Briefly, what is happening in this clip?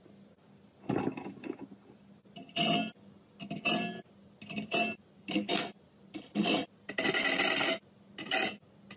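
Metal parts of a Stirling-engine stove fan kit scraping and rasping against each other as they are fitted and screwed together by hand. It starts as a faint rubbing.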